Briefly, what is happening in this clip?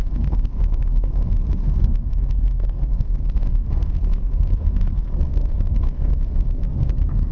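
Car driving along an unpaved dirt road, heard from inside the cabin: a steady low rumble of tyres and engine.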